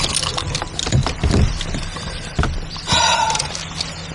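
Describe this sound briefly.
Scattered knocks and clatter of fishing gear being handled against a kayak.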